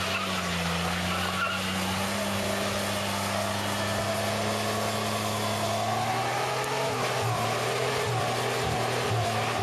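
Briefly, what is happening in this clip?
A 1992 Dodge Dakota pickup's engine running at low revs.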